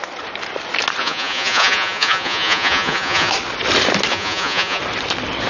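Footsteps crunching through dry leaf litter on a forest floor, with irregular sharp snaps of twigs and sticks underfoot.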